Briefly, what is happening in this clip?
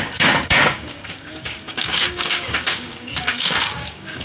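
Cleaver chopping and slicing fresh lemongrass stalks on a wooden chopping board.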